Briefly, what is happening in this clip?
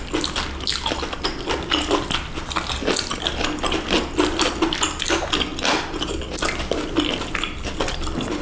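Close-miked eating of juicy fruit, mainly blood orange wedges: many small wet bites, squelches and chewing clicks in quick succession.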